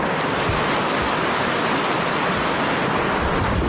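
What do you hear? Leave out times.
Shallow, rocky river rushing around a whitewater kayak, a steady rush of water.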